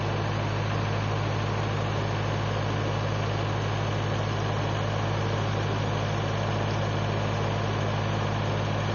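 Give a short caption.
Narrowboat's diesel engine running steadily under way, a constant low hum.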